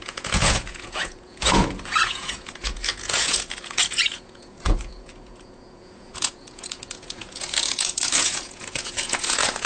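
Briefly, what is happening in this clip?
Fresh cabbage leaves being torn apart by hand, a run of crisp ripping and crunching tears.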